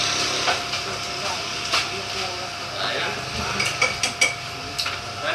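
A few sharp clinks and clicks, three in quick succession about four seconds in, over a steady hiss and hum.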